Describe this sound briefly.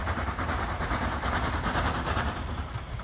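The LNER A3 Pacific Flying Scotsman, a three-cylinder steam locomotive, passes close by with its train, its working exhaust growing louder as it nears.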